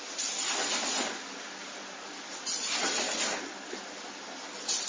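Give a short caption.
Cardboard partition assembly machine running in its work cycle.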